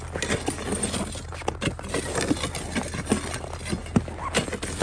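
Iron pry bars knocking and grinding against river ice as a sawn block is levered loose: irregular clunks and sharp clinks, several a second, over a steady low hum.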